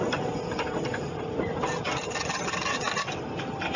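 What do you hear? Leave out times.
Excavator engine running steadily while a stump-splitter blade on its arm splits a tree stump, the wood cracking and splintering in repeated sharp cracks.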